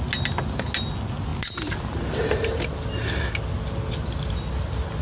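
A few sharp snips of side cutters cutting plastic zip ties, the loudest just under one and a half seconds in, over a steady background of crickets chirping.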